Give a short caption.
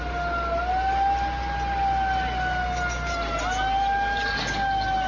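An emergency vehicle's siren wailing slowly.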